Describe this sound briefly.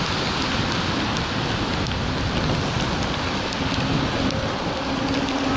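Steady hiss of heavy rain on a wet road, picked up by a bicycle-mounted action camera, with scattered sharp ticks of raindrops.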